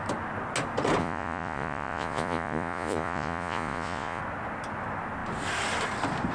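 A Toyota Tacoma's tailgate being unlatched and dropped open, with two sharp knocks about a second in, then scattered light knocks and a rubbing, sliding noise near the end as a body slides over the bed and tailgate, over a steady outdoor hiss.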